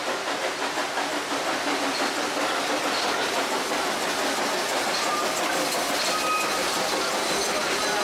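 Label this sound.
steam locomotive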